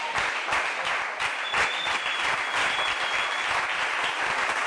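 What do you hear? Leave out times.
A group of about thirty people clapping their hands in steady, continuous applause.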